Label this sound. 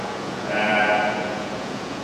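voice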